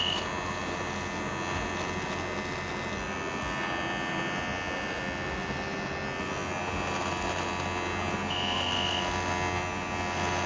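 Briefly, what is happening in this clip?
Havells BT5113C cordless beard trimmer running with a steady electric hum while it trims stubble on the cheek and neck.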